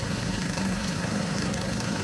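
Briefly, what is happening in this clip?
Engine of a small wooden river boat running steadily under way, a constant even hum.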